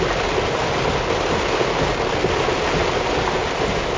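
Heavy rain beating on a car's windshield, heard from inside the moving car as a steady, dense hiss. The noise comes through the front glass; the roof is sound-deadened and stays quiet.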